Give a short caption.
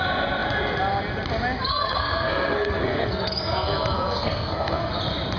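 Basketball bouncing and dribbling on a hardwood gym floor amid players' running feet, with indistinct voices echoing around the hall.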